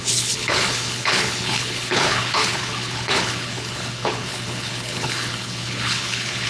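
Udon noodle and tofu stir-fry sizzling in a wok while a wooden spatula tosses it. In the first half the spatula scrapes and knocks against the pan about six times, the loudest sounds; after that the steady sizzle goes on.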